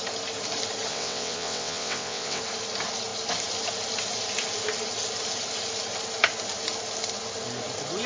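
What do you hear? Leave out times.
Garlic and ginger frying in hot oil in a pan: a steady sizzling hiss with scattered sharp clicks, over a steady low hum.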